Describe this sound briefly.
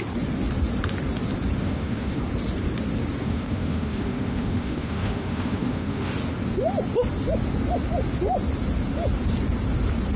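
Steady high-pitched insect drone.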